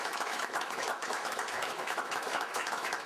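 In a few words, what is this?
applause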